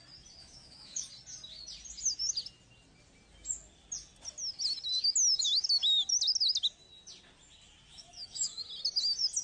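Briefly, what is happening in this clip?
Caged leaf warbler (cikrak daun, kept as 'pare pare') singing.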